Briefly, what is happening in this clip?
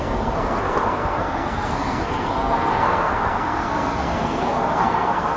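A road vehicle passing by.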